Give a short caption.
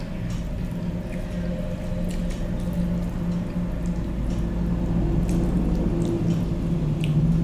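Fingers mixing rice with dal and curry on a steel plate: wet squishing with small clicks against the metal, over a steady low hum.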